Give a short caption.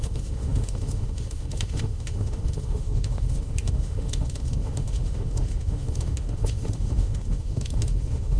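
Steady low rumbling noise with scattered faint crackles and ticks, unchanging throughout: the masking sound bed of a subliminal track.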